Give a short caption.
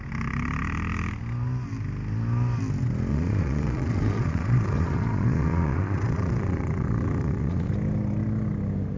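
Two dirt bike engines revving and running as the bikes race across lake ice. Their pitch rises and falls again and again under the throttle and through the gears, and gets louder in the later part.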